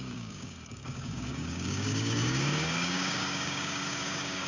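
IZh Jupiter 5 motorcycle's two-stroke twin-cylinder engine running: the revs sink low, then it is revved up about a second in and held at a higher, steady speed.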